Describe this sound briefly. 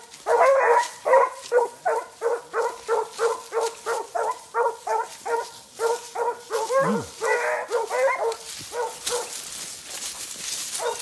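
Beagle hounds giving voice on a track.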